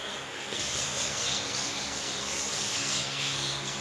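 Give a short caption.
Dry seed mix rustling and shifting as hands stir it in a tub, with small birds chirping in the background.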